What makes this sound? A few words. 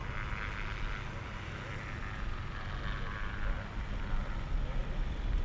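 aircraft engine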